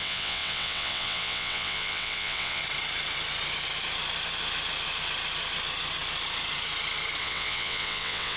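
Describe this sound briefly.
Massey Ferguson 4235 tractor working with a Taarup forage harvester harvesting silage: a steady machine drone with a high whirr.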